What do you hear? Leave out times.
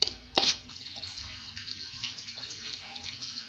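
Water running steadily.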